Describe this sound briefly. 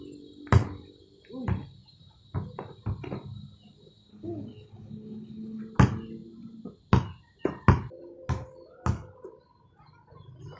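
A basketball bouncing on an asphalt road, giving irregular sharp thuds as it is dribbled and shot.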